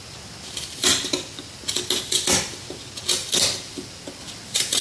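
Pocket knife blade paring thin cuts across the grain on the end of a softwood stick: a string of short, sharp slicing strokes, some in quick pairs, about a second apart.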